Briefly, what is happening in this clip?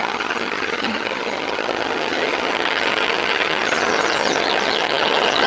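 Steam locomotive 70013 Oliver Cromwell, a BR Standard Class 7 'Britannia' Pacific, approaching under steam with a train of coaches; its exhaust and rail noise grow steadily louder as it nears.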